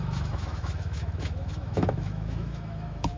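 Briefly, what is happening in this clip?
Low, steady engine hum with a few sharp knocks and clatter over it.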